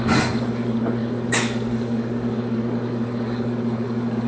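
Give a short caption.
Steady low electrical hum of a reef aquarium's running pumps, with a few brief clicks.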